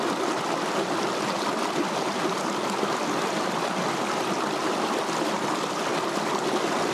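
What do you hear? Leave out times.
Rocky mountain stream rushing over boulders in small cascades: a steady, unchanging rush of water.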